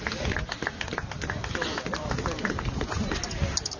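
Distant voices calling across a rugby pitch, with scattered light clicks and knocks over the open-air background.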